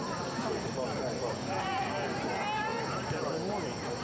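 Several voices of players and spectators calling out at once across a soccer field, overlapping and indistinct, with the calls strongest around the middle.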